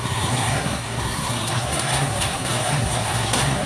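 Suzuki Skywave scooter's single-cylinder four-stroke engine idling steadily on a newly fitted Satria FU-type carburetor. The idle is full and even, without roughness, catching or stalling.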